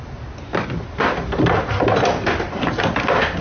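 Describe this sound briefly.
A heavy-gauge power cable being handled and pushed through a rubber grommet in the firewall: irregular scraping, rustling and light knocks.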